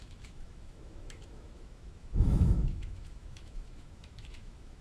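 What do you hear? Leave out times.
Computer keyboard typing: a few scattered soft keystrokes as a password is entered.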